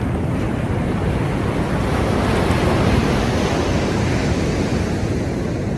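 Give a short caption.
Ocean surf.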